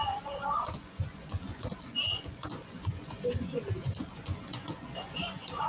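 Typing on a computer keyboard: a run of irregular key clicks as a short sentence is typed.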